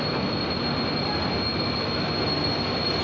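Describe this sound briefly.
A WDP4B diesel-electric locomotive and its passenger coaches rolling past along a station platform: a steady low diesel engine rumble over the noise of the coach wheels.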